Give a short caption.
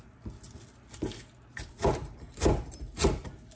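Kitchen knife chopping on a cutting board: slow, separate knocks.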